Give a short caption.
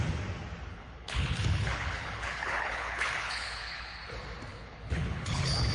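Basketball bouncing and being dribbled on a hardwood gym floor, repeated thuds.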